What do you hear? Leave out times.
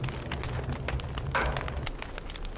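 Wood fire crackling.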